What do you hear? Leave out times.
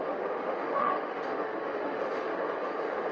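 Steady road and engine noise heard from inside a moving car's cabin.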